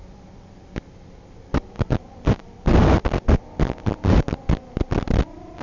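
Analog FPV video-link audio recorded in the goggles: a steady hum under static, broken by a run of loud crackling bursts in the middle as the radio signal breaks up.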